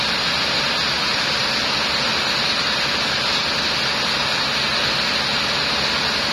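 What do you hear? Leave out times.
Sawmill band saw running and ripping a teak log into planks: a steady hiss.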